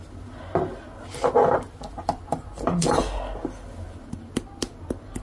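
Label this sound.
pepper mill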